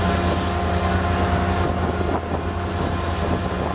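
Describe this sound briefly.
Delmag RH34 drill rig's diesel engine running steadily, with a constant whine above the engine note.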